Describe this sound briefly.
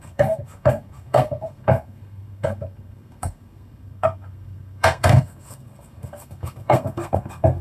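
Screws being turned by hand with a screwdriver into the plastic fan casing of a Hoover C1417 vacuum cleaner motor: irregular clicks and short scratchy runs as the screws turn, with pauses between screws.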